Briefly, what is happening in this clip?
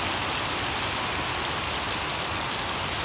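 Heavy rain pouring steadily onto wet pavement: a dense, even hiss that holds unchanged.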